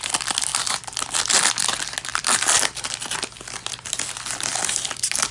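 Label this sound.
foil wrapper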